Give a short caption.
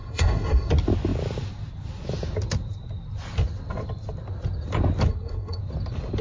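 Clicks and light clatter from the wire hooks and metal frame of a 2010 Honda Pilot power front seatback being hooked back together by hand.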